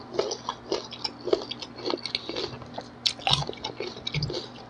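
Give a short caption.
Close-miked biting and chewing of crisp, unripe green mango slices: an irregular run of sharp crunches and chews.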